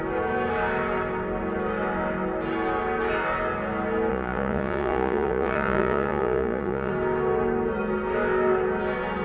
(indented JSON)
{
  "title": "Rue Cardinale, Aix-en-Provence, Frankreich - Hotel Cardinal, backyard, quiet morning and churchbells",
  "date": "2021-10-17 09:40:00",
  "description": "Soundscape of the hotels backyard, recorded on the windowsill of the bathroom. Sounds of birds, something that sounds like a vacuum cleaner, water running down a drain, a car, finally the bells of the nearby church. Binaural recording. Artificial head microphone set up on the windowsill of the bathroom. Microphone facing north. Recorded with a Sound Devices 702 field recorder and a modified Crown - SASS setup incorporating two Sennheiser mkh 20 microphones.",
  "latitude": "43.53",
  "longitude": "5.45",
  "altitude": "197",
  "timezone": "Europe/Paris"
}